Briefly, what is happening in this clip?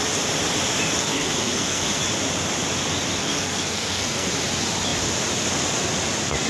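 Wind from an approaching cyclone blowing through trees and palm fronds: a steady rushing hiss of rustling leaves.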